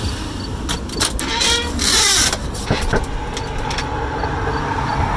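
A door being handled: scattered clicks and rustling, a loud rush of noise about two seconds in, then a short rising creak about three seconds in.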